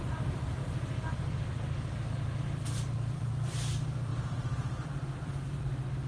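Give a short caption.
Coaster commuter train's diesel locomotive pulling out and passing: a heavy low engine rumble with a slowly rising whine as the train gathers speed, and steel wheels on the rails.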